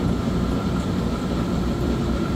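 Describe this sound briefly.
Maytag washing machine running: a steady motor hum with a low rumble and a thin whine.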